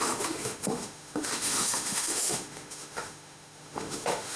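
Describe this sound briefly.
Cardboard shipping box being opened by hand: irregular rustling, scraping and crinkling of packing tape and cardboard flaps.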